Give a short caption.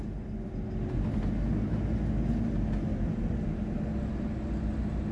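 Double-decker bus under way, heard from its upper deck: a steady low engine and road rumble with a constant hum and a few light rattles.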